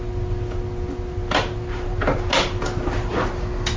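Several sharp clicks and knocks from hands handling the ATV's ignition parts, the loudest about two and a half seconds in, over a faint steady hum.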